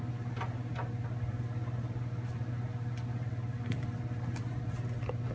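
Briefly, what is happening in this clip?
Steady low hum of room noise, with scattered light knocks and clicks as the guitar is put down and the camera is handled and moved.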